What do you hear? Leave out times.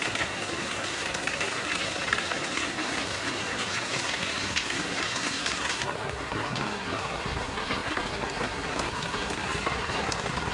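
Steady rain falling, with runoff water splashing and trickling.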